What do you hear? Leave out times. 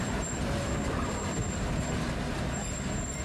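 Passenger train rolling along the track, heard from an open window of one of its own coaches: a steady rumble of wheels and running gear.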